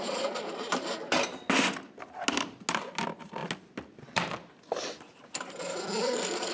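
Plastic construction-toy pieces and their tubs clattering and rattling as they are handled and packed away: many sharp knocks, with two longer stretches of rushing rattle, one at the start and one near the end.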